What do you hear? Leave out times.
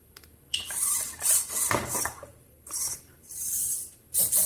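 Bittle X robot dog's small servo motors buzzing in short bursts as it rears onto its hind legs and performs a boxing routine.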